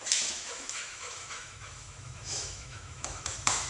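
A dog breathing hard in short, irregular huffs and pants, with a sharp click about three and a half seconds in.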